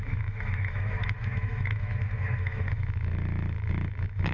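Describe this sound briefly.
A steady, loud, low engine drone that runs on without a break.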